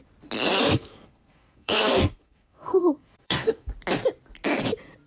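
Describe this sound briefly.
A woman sneezing in a rapid fit: about eight sharp sneezes in a row, the later ones coming faster.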